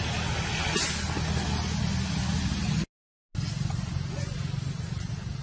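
Steady low rumble and hiss of outdoor background noise, such as distant traffic or wind on the microphone, with one sharp click about a second in. The sound cuts out completely for about half a second a little past the middle.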